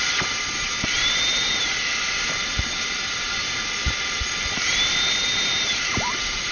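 Table saw running with a steady high whine while ripping strips of oak. The sound swells twice, about half a second in and again about four and a half seconds in, as the blade cuts through the board.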